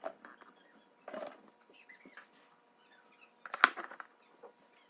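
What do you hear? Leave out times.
Chinese mantis chewing a wolf spider: irregular sharp crunches and crackles as its mouthparts break through the spider's body.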